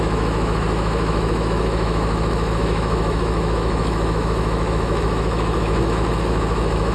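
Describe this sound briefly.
Heavy truck engine idling steadily: an even low hum that holds the same pitch throughout.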